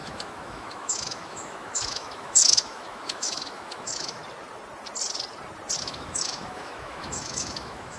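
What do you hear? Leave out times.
Hokkaido long-tailed tit (shima-enaga, Aegithalos caudatus japonicus) giving thin, high-pitched calls, about a dozen short notes spaced irregularly.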